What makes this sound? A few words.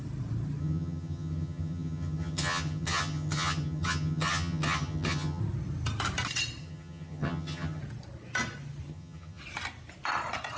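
pot and utensil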